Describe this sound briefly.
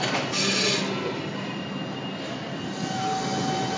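R142 subway train moving through an underground station.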